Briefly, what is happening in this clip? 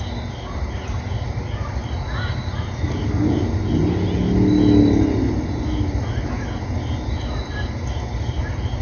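Crickets chirping in a steady, evenly pulsing chorus, over a constant low rumble.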